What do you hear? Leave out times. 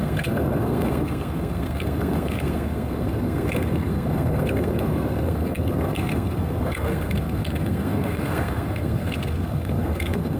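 Small outboard motor running steadily at trolling speed, with water washing along the boat's hull and scattered sharp ticks.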